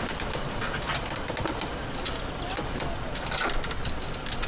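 Scattered light metallic clicks and rattles of a small sailboat's rigging and mast fittings while the mast is being raised.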